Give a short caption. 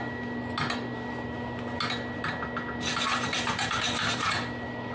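Welding a new steel exhaust pipe.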